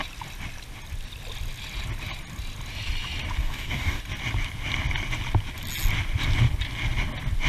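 Wind rumbling on the microphone, with rustling and small clicks from a spinning rod and reel being handled and wound in.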